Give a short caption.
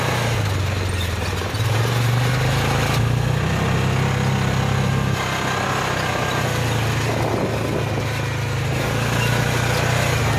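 Yamaha Rhino UTV's single-cylinder engine running steadily while driving, heard from the open cab, with wind rushing past.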